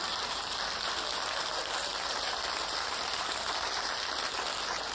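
Audience applauding with steady, even clapping in response to a comedian's punchline.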